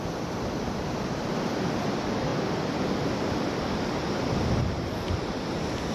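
Ocean surf breaking on the beach, a steady rush of noise mixed with wind.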